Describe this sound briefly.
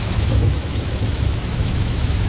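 Steady rain with a continuous low rumble of thunder, used as an ambience track.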